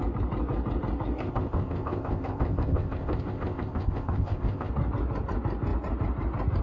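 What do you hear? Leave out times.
1952 John Deere 60's big 5.3-litre two-cylinder engine starting: a few knocks.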